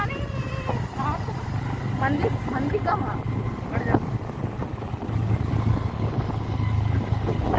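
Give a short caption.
Motorcycle engine running steadily under way, a low hum beneath people talking.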